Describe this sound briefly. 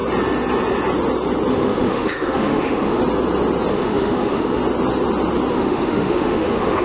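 Truck-mounted borewell drilling rig running steadily and loudly as its drill rod bores into the ground: the rig's engine and air compressor drone with a constant hiss over it.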